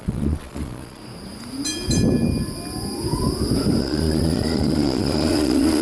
Sound effects > Vehicles
03.Tram toleave hervanta28.11
A tram is leaving the stop, it is speeding up, and ringing a bell to warn people walking about its departure. Recorded by a Samsung phone in Hervanta, Finland.